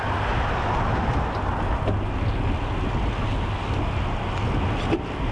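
Steady wind rush buffeting the microphone of a camera on a moving road bicycle, with tyre and road noise underneath.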